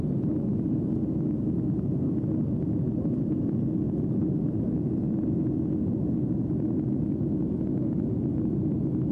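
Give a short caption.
Cabin noise inside a Boeing 757-200 climbing out after takeoff: a steady, low rush of jet engines and airflow, unchanging throughout.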